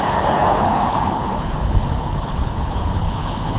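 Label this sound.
traffic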